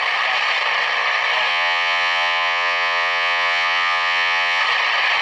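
Steady static and hiss from a Zenith 6S527 tube radio's speaker as it is tuned between stations, with faint wavering tones under the noise.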